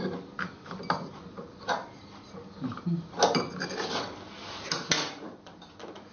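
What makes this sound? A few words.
metal parts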